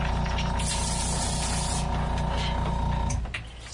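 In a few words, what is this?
airbrush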